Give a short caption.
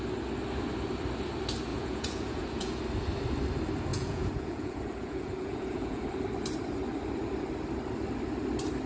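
Steady hum of an idling diesel locomotive at a station.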